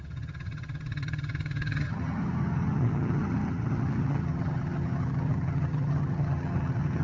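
A quad ATV's engine running steadily as it drives through mud. About two seconds in there is a cut to a louder side-by-side UTV engine revving in a mud pit, its pitch rising and falling, and the sound cuts off abruptly near the end.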